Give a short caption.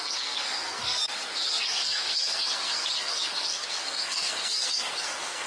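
Many songbirds chirping and singing at once: quick, high chirps throughout, with a few falling whistled notes over a faint steady outdoor hiss.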